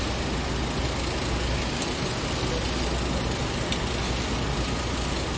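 Construction-site ambience: a steady low rumble of heavy engines and traffic.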